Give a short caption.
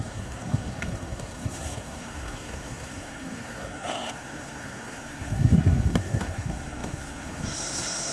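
Mercedes-Benz S-Class car idling, with a steady low rumble.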